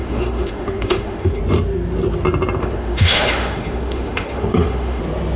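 Steel tongs clinking lightly, then a short hiss a little past halfway as the hot, freshly melted gold bead is quenched in a container of water. One sharp metal clink follows near the end.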